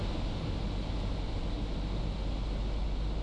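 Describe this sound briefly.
Van cabin noise while driving on a wet road.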